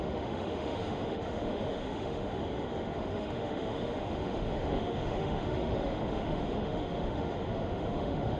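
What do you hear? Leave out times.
Steady wind rumbling on the microphone over the wash of ocean swell breaking on the rocks below, rising and falling gently.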